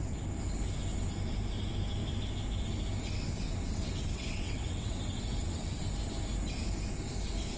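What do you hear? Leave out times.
Outdoor ambience of insects trilling steadily at a high pitch, with scattered irregular chirping throughout.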